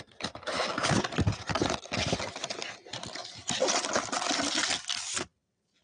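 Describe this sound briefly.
Packaging of a trading-card mega box being torn open and handled.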